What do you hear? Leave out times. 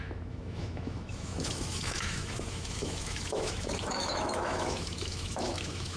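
A few light clicks and knocks.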